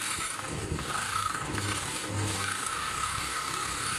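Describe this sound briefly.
SOOSAN STD14E top-hammer drill rig drilling rock, its TD45 hydraulic drifter hammering and turning the drill string over the steady run of the rig's engine.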